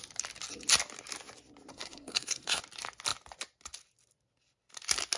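Foil wrapper of an Upper Deck hockey card pack being torn open and crinkled by hand: crackling rustles with a sharp tear about a second in. Near the end it falls still for about a second, then there is one more short rustle.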